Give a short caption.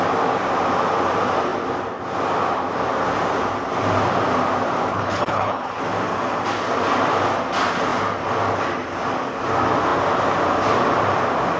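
Combat robots running in a walled arena: a steady mechanical whir from their motors and weapons, broken by sharp metal bangs of hits.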